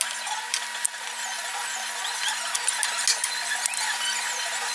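Scattered light clicks and clinks of metal tools and parts being picked up and set down on a workbench, with a few sharper knocks about three seconds in.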